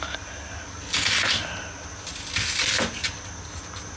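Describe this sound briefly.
Chef's knife slicing a red onion on a plastic cutting board.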